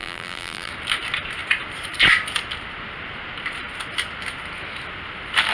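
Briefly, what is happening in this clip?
Styrofoam packing insert scraping and crunching in short bursts as plastic parts are worked out of it.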